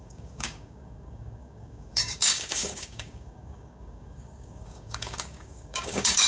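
A metal spoon and kitchen bowls clinking and scraping against a stainless steel bowl: one sharp click about half a second in, then three short clattering bursts, the loudest near the end.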